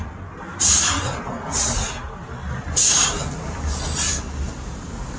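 A man's hard, hissing exhales during burpee push-ups, four of them about a second apart, over a steady low rumble.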